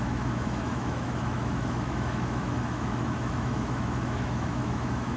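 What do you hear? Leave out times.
Steady machinery hum of a commercial kitchen's ventilation and cooling equipment: an even rushing noise with a constant low drone underneath, unchanging throughout.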